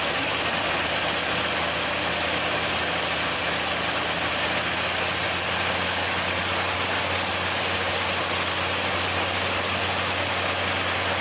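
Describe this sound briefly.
Radial aircraft engine running steadily with its propeller spinning: a constant engine drone under a dense rushing noise.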